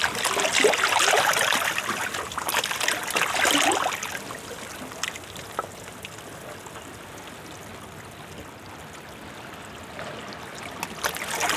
Gökbel/Ortaca/Muğla, Turkey - Gentle waves in the rocks
Sheltered from the prevailing waves, water calmly ebbs and flows between the rocks.
(Recorded w/ AT BP4025 on SD633)